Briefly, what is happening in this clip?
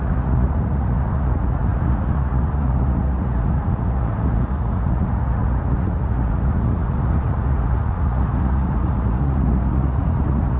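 Steady low rumble of a car driving on a city road: tyre and engine noise, even throughout with no distinct events.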